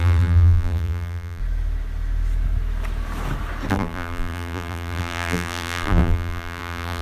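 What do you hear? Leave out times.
Honda Civic D16V1 1.6-litre SOHC VTEC inline-four petrol engine running at fast idle, around 2000 rpm, just after starting.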